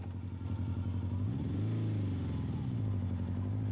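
Motorcycle engine running steadily. About one and a half seconds in, its pitch rises as it is revved, then eases back to a steady run.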